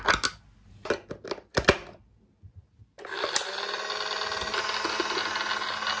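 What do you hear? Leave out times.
Hard plastic clicking and tapping as a pink toy washing machine is turned over and handled.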